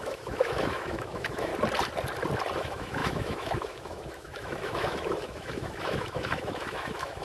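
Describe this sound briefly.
Gusty wind buffeting the microphone over choppy sea, with waves splashing irregularly against the side of a small boat.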